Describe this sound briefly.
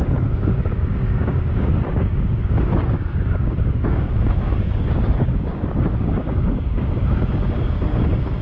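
Wind rushing over the microphone of a Honda PCX scooter being ridden at about 58 km/h, with the scooter running under it and a faint steady whine that comes and goes.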